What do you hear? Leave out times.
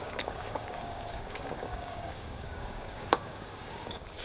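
Broth simmering in a metal kadai as fried small fish are dropped in and stirred with a metal ladle: light splashes and scattered clinks.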